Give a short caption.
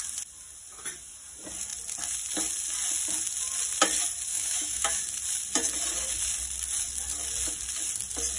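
Washed poha (flattened rice) dropping into a hot pan of frying peanuts and onions with a sizzle.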